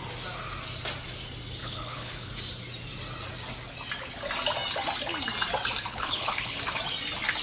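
Many small birds chirping and twittering, getting busier from about halfway, over a faint steady low hum.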